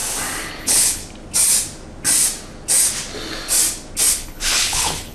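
An airbrush hisses steadily and stops just under half a second in. Then an aerosol can, most likely hairspray for the chipping technique, gives about seven short sprays at a quick, even pace.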